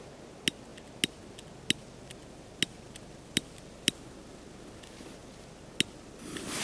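A hand-held lighter struck repeatedly: about seven sharp, irregular clicks as it is worked to light a La Bomba firecracker's fuse. Near the end the fuse catches and starts to hiss, growing louder.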